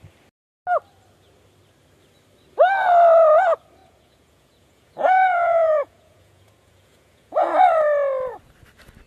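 Loud, shrill animal calls: a short cry about a second in, then three long cries of about a second each, each sliding slightly down in pitch.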